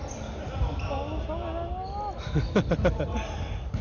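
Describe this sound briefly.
A basketball bouncing on a hardwood gym floor during play.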